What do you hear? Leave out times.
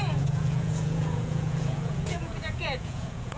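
Children's voices talking and calling out over a steady low hum.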